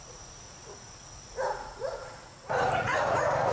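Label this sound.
dogs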